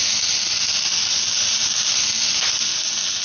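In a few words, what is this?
frying onions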